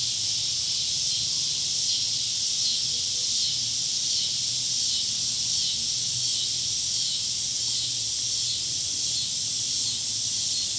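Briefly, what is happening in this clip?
Steady high-pitched hiss with a faint low hum underneath, unchanging throughout.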